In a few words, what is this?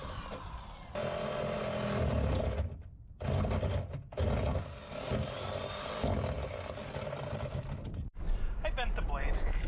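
power tools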